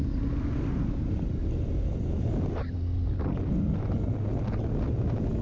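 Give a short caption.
Heavy wind buffeting on the microphone of a riding motorcycle, with the engine's steady tone faintly underneath.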